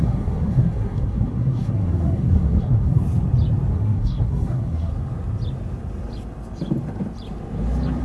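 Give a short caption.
Car driving along a road.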